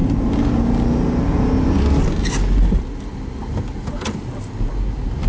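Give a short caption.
Chevrolet Tahoe SUV's engine revving up and dropping back again and again, heard from inside the cab, as the truck works free after getting stuck in a hard snowdrift in four-wheel drive. Scattered sharp knocks come through the revving.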